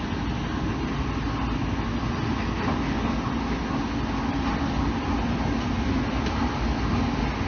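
Train running along the track, heard from on board: a steady rumble of wheels on rail with a steady hum and a few faint clicks.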